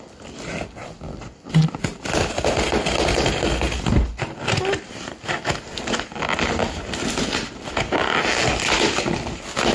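Packing paper rustling and crinkling inside a cardboard box as it is handled and pulled aside, starting about one and a half seconds in and going on unevenly with sharp crackles.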